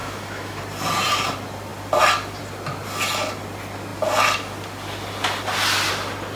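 A stir stick scraping around the inside of a plastic cup of acrylic pouring paint, five faint rasping strokes about a second apart.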